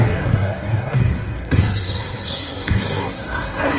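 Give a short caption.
Basketball being dribbled on a hardwood gym floor, a run of thuds ringing in the large hall.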